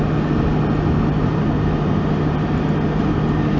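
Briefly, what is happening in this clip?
Steady mechanical drone with a constant low hum, broken off briefly.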